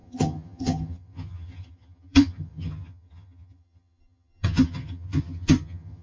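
Computer keyboard keys pressed one at a time: about ten separate clicks, with a pause of about a second and a half after the middle.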